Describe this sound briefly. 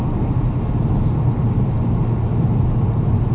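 Toyota Corolla T-Sport Compressor's supercharged engine and tyre noise from inside the cabin while cruising on a highway.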